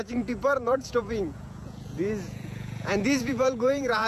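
Voices talking loudly, with a steady vehicle engine hum heard underneath in a pause around the middle.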